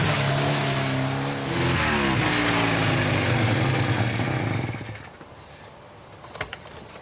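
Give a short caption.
Car engine revving hard as it speeds by, with a hiss of water spray over it.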